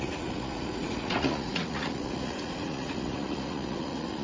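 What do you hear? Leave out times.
JCB backhoe loader's diesel engine running steadily under hydraulic load as the backhoe arm digs, with a few sharp knocks.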